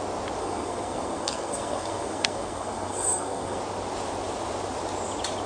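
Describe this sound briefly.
Outdoor ambience: a steady low rumbling background with a few faint, short high-pitched bird calls scattered through it.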